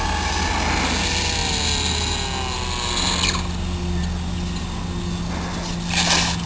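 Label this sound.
RC plane motor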